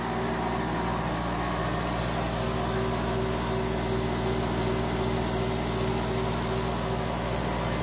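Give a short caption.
Electric air compressor running steadily and loud, a constant motor-and-pump hum, working to keep up with the air demand of a sandblaster.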